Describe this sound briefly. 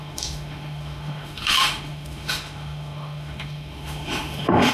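People eating injera by hand at a table: soft chewing and a few short clicks and taps of hands and dishes.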